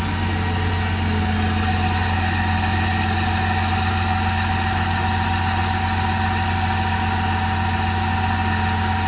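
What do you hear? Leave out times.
Cummins 6.7 inline-six turbodiesel of a Ram 5500 running steadily while it drives the IMT service crane's hydraulics, the boom swinging and lowering.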